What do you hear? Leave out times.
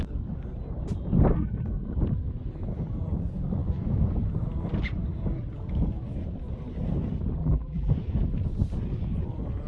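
Steady wind noise on the microphone of an open bass boat on a lake, with scattered sharp clicks and knocks.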